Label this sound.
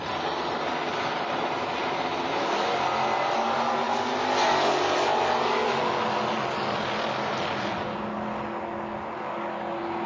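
drag car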